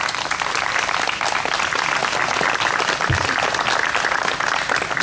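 A crowd applauding: many people clapping, building up quickly, holding steady for several seconds, and dying away near the end.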